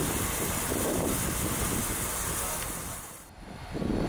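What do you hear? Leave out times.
South Western Railway class 159 diesel multiple unit departing, its underfloor diesel engines running under power.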